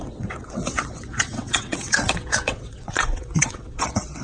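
A bulldog chewing and crunching dry cereal, a quick irregular run of crisp crunches, a few each second.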